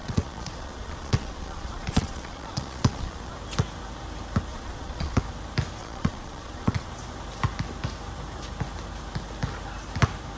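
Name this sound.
basketball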